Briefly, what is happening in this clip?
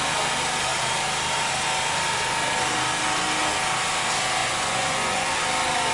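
A steady mechanical hum with several constant tones in it, unchanging throughout.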